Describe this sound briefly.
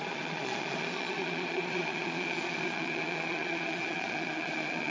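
Athens Metro Line 3 train approaching through the tunnel into the station.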